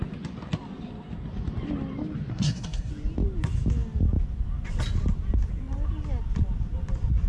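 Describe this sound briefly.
Outdoor ambience with a steady low rumble and scattered sharp clicks and knocks.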